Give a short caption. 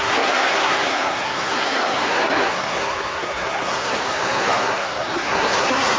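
Small lake waves washing onto a sandy beach.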